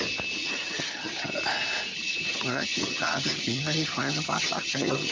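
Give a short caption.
Indistinct voices talking in snatches over a quiet outdoor background, with a faint steady high-pitched tone underneath.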